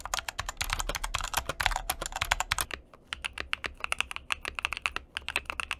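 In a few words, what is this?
mechanical keyboard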